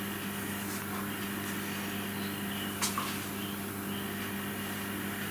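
A steady low hum from kitchen equipment or mains electrics runs throughout. There are one or two faint soft taps, the second about three seconds in, as tomato slices are laid on pastry on a metal baking tray.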